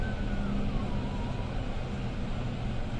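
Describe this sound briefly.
Setra S415 LE business bus under way, heard from inside the cabin: a steady diesel engine drone with road rumble.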